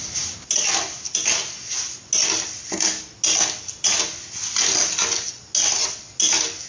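Metal spatula scraping round an aluminium kadhai as it stirs wet sugar and water, repeated strokes roughly every half second: sugar being dissolved over heat to make syrup.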